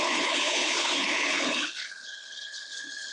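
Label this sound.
shower head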